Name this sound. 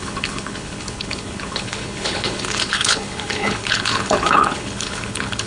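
piping bag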